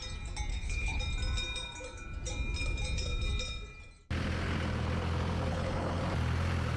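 Many livestock bells clanking and ringing irregularly. About four and a half seconds in, a sudden cut to the steady low running of a 4x4 off-road vehicle's engine.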